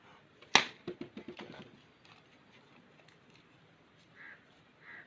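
A sharp knock on a small wooden stool top about half a second in, followed by a quick run of lighter taps that fade out within a second.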